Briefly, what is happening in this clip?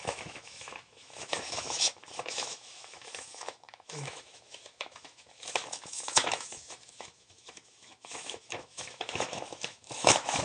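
Paper mailer envelope being torn open and handled: irregular bursts of tearing and crinkling paper.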